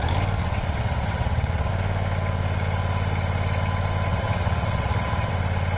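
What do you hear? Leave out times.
Simplicity 16 hp lawn tractor engine being cranked by its electric starter with the choke pulled for a cold start.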